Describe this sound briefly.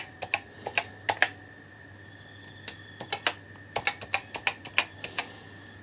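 Commodore PET 4032 keyboard being typed on in irregular runs of key clicks with short pauses, as its freshly repaired keypads are tested.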